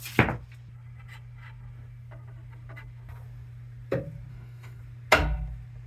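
Three sharp knocks of hard objects, with lighter clicks and taps between them, over a steady low hum.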